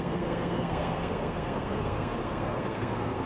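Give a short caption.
Diesel single-deck buses running and pulling away, over steady traffic noise.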